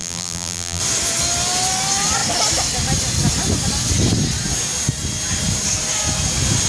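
Wind buffeting the microphone in a low, uneven rumble that gusts stronger from about two and a half seconds in, with faint indistinct voices in the background.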